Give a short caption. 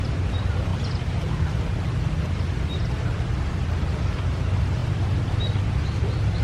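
Rural field ambience: small birds giving short high chirps here and there.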